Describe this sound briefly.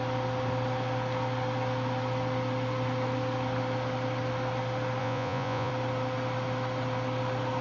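Steady hum of a running kitchen appliance: a low drone with a constant higher tone over it, unchanging throughout.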